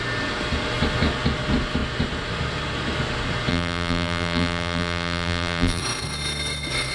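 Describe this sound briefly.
Clicking and clunking of key cutting machines being set and worked by hand.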